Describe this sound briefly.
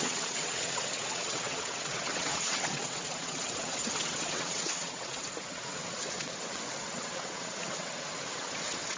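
Rocky mountain stream rushing and splashing over rocks and small cascades, a steady rush of water.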